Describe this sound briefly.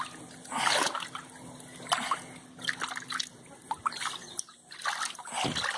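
Water splashing and sloshing in irregular bursts as hands grab at carp in the shallow water of a nearly drained garden pond.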